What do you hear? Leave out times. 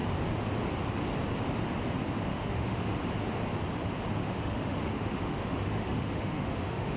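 Steady rush of wind over a microphone mounted on the wing of a flexwing microlight trike in flight, with the trike's engine and propeller droning low underneath.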